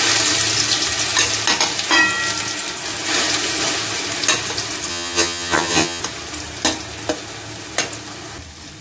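Grated elephant foot yam (ol) sizzling in hot oil in a metal kadai, the hiss dying down over several seconds, while a metal spatula stirs it with a scatter of sharp scrapes and clicks against the pan, one ringing briefly about two seconds in.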